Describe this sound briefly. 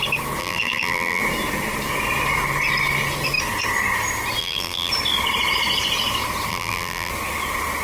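Woodland birds singing and chirping again and again over a steady background chorus and a low hum.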